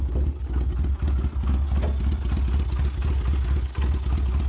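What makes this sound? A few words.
ATV engine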